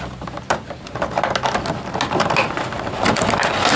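Scattered light plastic clicks and rattles as a toy figure is worked loose from its clear plastic packaging tray, its rubber bands being cut and pulled off. A quicker cluster of sharper clicks comes near the end.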